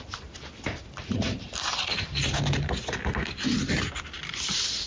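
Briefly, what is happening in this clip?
Pages of a hardcover photobook turned by hand: a run of soft paper swishes and rustles as fingers slide over and flip the thick pages.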